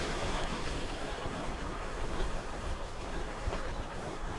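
Street traffic noise heard from a moving bicycle: a steady rush of road noise with a few faint clicks.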